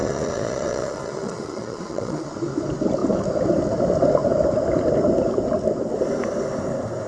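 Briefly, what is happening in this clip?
Scuba diver's breathing heard underwater.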